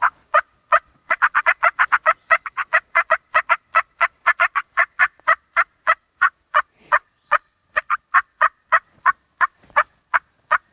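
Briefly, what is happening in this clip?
A long run of turkey yelping.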